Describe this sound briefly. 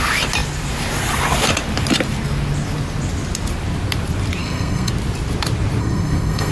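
Scattered sharp clicks and light knocks of small hard objects being handled, about nine in all.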